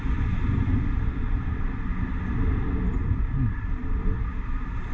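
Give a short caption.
City street traffic heard from a moving bicycle, with wind rumbling on the microphone throughout.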